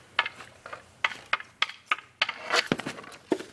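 Hockey stick knocking against the puck while stickhandling and shooting: a run of sharp clacks, about two a second, with one heavier knock about three seconds in.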